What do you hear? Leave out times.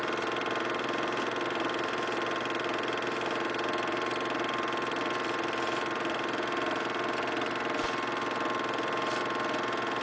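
Movie film projector running steadily: an unchanging mechanical hum of motor and film transport with a thin whine above it.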